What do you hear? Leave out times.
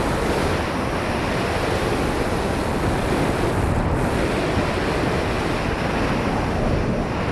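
Wind noise from air rushing over the microphone of a radio-controlled plane's onboard camera in flight: a loud, steady rushing hiss.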